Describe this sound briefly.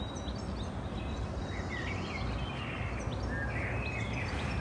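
Small birds chirping and calling on and off, short high chirps scattered throughout, over a low, steady outdoor background noise.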